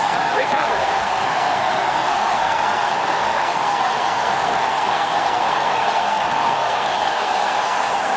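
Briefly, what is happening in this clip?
Stadium crowd cheering in a steady roar, with shouted voices rising out of it now and then.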